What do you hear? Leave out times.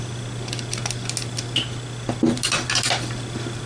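Irregular small clicks and scrapes of a screwdriver and wire working a relay socket's screw terminal.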